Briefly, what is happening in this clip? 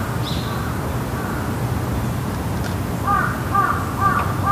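Crows cawing: a run of faint, distant caws.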